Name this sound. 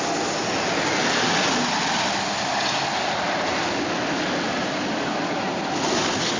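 roller coaster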